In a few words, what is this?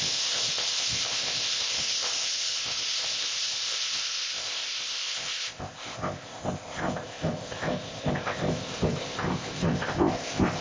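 steam locomotive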